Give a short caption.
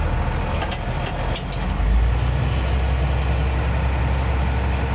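Bulldozer's diesel engine running steadily, heard from inside the cab, its low note shifting up and down a few times as it works.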